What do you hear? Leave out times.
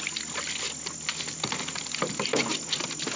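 A puppy paddling and scrambling through shallow water in a plastic kiddie pool, making small irregular splashes and sloshes throughout.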